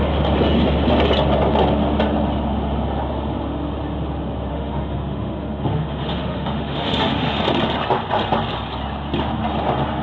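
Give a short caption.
Backhoe's engine running loud and low, while its reversing alarm beeps in two spells.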